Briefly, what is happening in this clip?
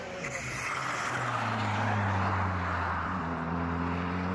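A race car on a snow-covered ice track goes past at speed with its engine revving hard.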